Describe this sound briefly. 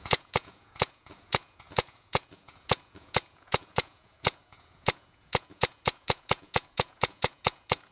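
Paintball markers firing.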